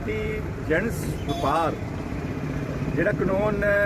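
A man speaking, in short phrases, over a steady low rumble.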